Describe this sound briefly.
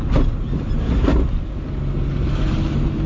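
A Suzuki Khyber's G10 three-cylinder petrol engine running at low speed, heard from inside the cabin with road and tyre noise.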